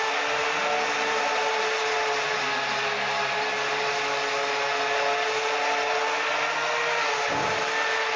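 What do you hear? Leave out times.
Angle grinder with a buffing pad running steadily against stainless steel.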